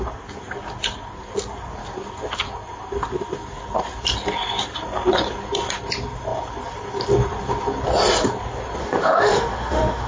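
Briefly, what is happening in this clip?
Chewing of steamed veg momo, with wet mouth sounds and scattered light clicks and scrapes of a metal fork against the glass bowl of momo achar.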